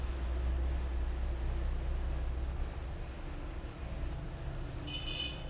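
A loud, steady low rumble, with a brief high-pitched tone near the end.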